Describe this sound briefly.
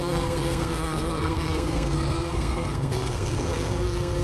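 Overwintering honeybee colony humming inside the hive, heard close up at the inner cover.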